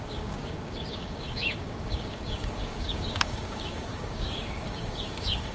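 Small birds chirping in many short, high notes over a faint steady outdoor background, with one sharp click about three and a half seconds in.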